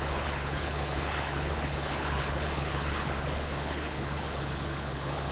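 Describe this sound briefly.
Air bike being pedalled hard.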